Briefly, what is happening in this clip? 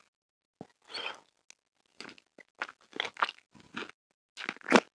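Close-miked ASMR crunching and chewing of a red-and-white striped candy cane.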